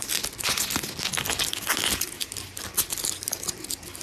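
Thin plastic protective film being peeled and crinkled off a wristwatch: a run of short crackles and small rips that tails off near the end.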